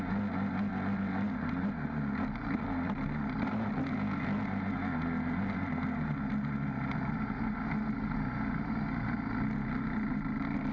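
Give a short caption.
Suzuki LT-R450 quad's single-cylinder four-stroke engine being ridden hard, its revs rising and falling over and over.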